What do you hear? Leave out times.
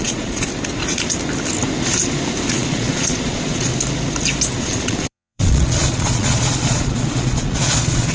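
Bread dough being squeezed and kneaded by hand in a glazed ceramic bowl: faint soft squishing with scattered light clicks and pats.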